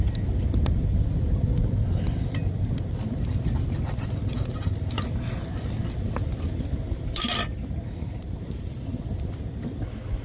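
Open wood fire crackling, with scattered small sharp pops and one louder, sharper burst about seven seconds in.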